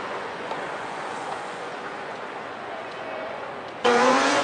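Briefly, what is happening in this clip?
Outdoor street ambience with car traffic going by, with a few light clicks.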